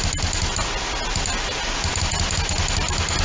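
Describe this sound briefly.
Computer mouse button clicked rapidly over and over, in three runs of fast clicks with short pauses between them.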